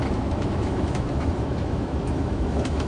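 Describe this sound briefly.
HGV flatbed lorry driving on the road, its engine and road noise running steadily.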